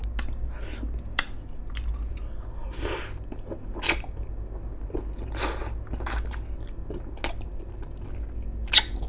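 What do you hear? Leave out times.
Close-up mouth sounds of a person biting braised pork spare ribs off the bone and chewing, with many short smacks and clicks.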